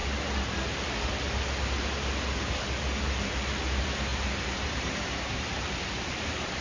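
Heavy tropical downpour: a loud, steady, dense hiss of rain, with a low rumble underneath that eases about four and a half seconds in.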